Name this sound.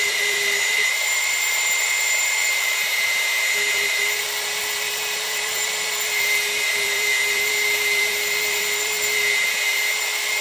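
belt sander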